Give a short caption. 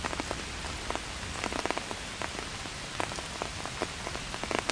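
Rain falling: a faint, steady hiss with many small drops ticking at irregular intervals.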